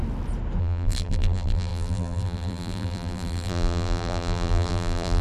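Steady low rumble of city traffic, with a few faint clicks about a second in and the noise growing somewhat fuller about three and a half seconds in.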